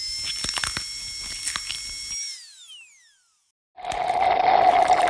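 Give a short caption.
Dental high-speed drill whining.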